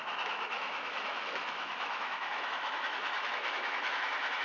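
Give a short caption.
Steam train running along the track, a steady dense rush of noise from the moving train and its wheels on the rails.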